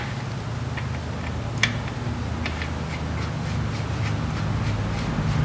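Transfer case drain plug being screwed back in by hand, with a few light metallic clicks and ticks, the sharpest about one and a half seconds in, over a steady low hum.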